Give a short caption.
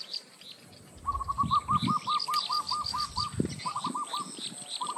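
Birds chirping.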